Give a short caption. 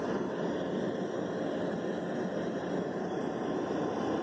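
Steady running hum of a Hyundai i10's petrol engine idling during an HHO carbon clean, with the hydrogen-oxygen gas generator working alongside.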